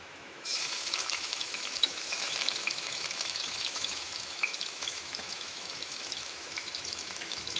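Crushed garlic cloves dropped into hot oil in a kadhai. The oil bursts into sizzling, crackling frying about half a second in and keeps sizzling steadily: the garlic tempering (phodni).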